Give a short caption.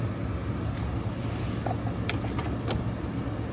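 Ram 1500 pickup idling, a steady low hum heard from inside the cab, with scattered light metallic clicks of small screws and the shift-knob parts being handled.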